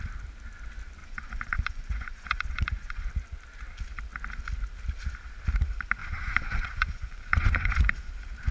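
Mountain bike riding down a rough forest trail: a steady low rumble of tyres over dirt, roots and rocks and wind on the microphone, with frequent sharp rattles and clicks from the bike and camera.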